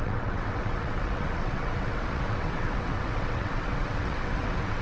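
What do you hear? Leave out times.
Steady in-flight cockpit drone of a Piaggio P180 Avanti's twin pusher turboprops on descent: a low engine and propeller hum under a rush of airflow.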